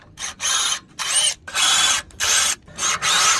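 A hand or power tool worked in short repeated strokes while fitting the restored engine mount: about seven noisy bursts, each under half a second, with brief pauses between them.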